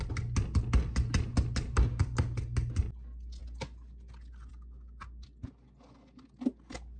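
Fork mashing avocado in a plastic bowl: quick clicking strokes, about six a second, that stop about two and a half seconds in. After that come a few separate taps and knocks.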